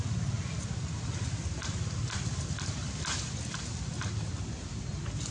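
Macaque lapping and slurping milk from a plate: a run of short sharp clicks, about two a second through the middle, over a steady low rumble.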